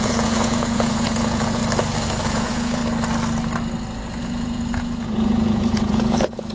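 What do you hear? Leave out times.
Car engine idling with a steady hum while a tyre rolls over slices of dry toast, crackling and crunching them.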